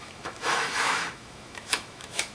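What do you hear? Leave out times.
Hands handling a spiral-bound paper planner on a tabletop: a few sharp clicks and taps.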